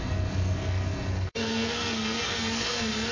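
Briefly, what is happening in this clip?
Pulling tractor's diesel engine running flat out under load, its pitch wavering up and down.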